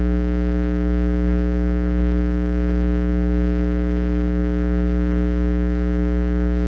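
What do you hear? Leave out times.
Steady electrical mains hum, a low buzz with a string of overtones, unchanging in pitch and level.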